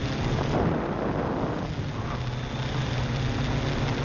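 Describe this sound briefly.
Yuneec Typhoon G drone's motors and propellers humming steadily, heard from on board, with wind noise over the microphone.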